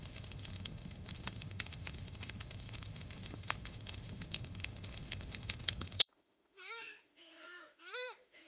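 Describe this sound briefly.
Cattle mooing.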